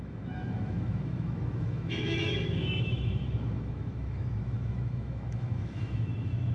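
Steady road-traffic rumble, with a vehicle horn sounding once for about a second near the middle and a fainter horn-like tone shortly before the end.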